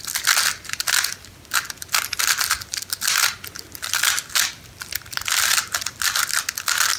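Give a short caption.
Plastic layers of a 3x3 Rubik's cube clicking and clattering as they are turned by hand in quick bursts of moves.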